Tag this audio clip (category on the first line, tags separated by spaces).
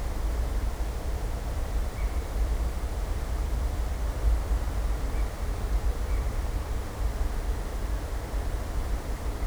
Soundscapes > Nature
nature phenological-recording meadow